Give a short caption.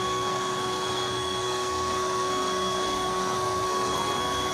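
A puppy's paws tap and scrape against refrigerator drawers.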